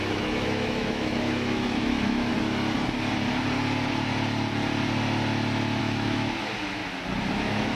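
Mercedes-Benz W115 230.6's straight-six engine revved through its twin-tip exhaust, held steady at raised rpm. Near the end it drops back briefly, then revs up again and holds.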